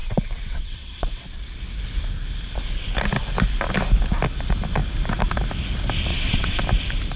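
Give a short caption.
Skis running over snow: a steady low rumble and scraping hiss, broken by frequent sharp knocks and clatter as the skis hit bumps.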